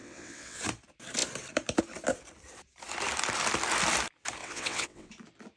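Cardboard shipping box being opened, then crumpled kraft packing paper rustling and crinkling as a hand digs through it, loudest in a dense stretch about halfway through.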